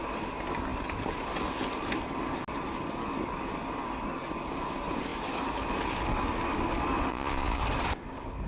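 Electric mountain bike riding on a trail: the motor whines steadily over tyre and rattle noise, then cuts off sharply about eight seconds in, leaving low gusty rumbles of wind on the microphone.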